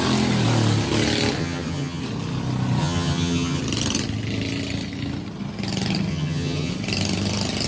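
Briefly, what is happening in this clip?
Small-engine dirt-track race karts running laps, their engines rising and falling in pitch as they pass close by.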